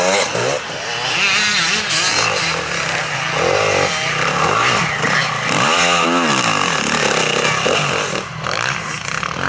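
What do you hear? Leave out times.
Enduro dirt bike engines revving hard, the pitch rising and falling again and again as the bikes are throttled through deep sand, with one bike after another.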